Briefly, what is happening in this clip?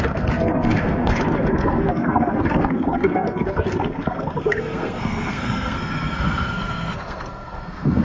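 Scuba regulator breathing heard underwater: three long rushes of exhaled bubbles, separated by short hissing pauses.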